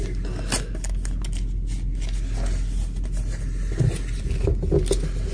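Trading cards being handled: scattered light rustles and short clicks of cards and plastic card holders being sorted and set down, over a steady low hum.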